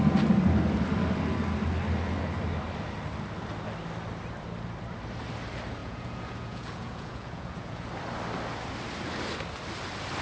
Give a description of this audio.
A drum concert going on near the shore of Enoshima island